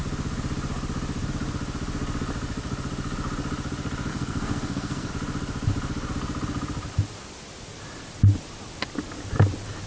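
KTM 450 EXC single-cylinder four-stroke engine idling with an even pulse, then switched off about six and a half seconds in. After it dies come a few sharp knocks, the first of them the loudest sound heard.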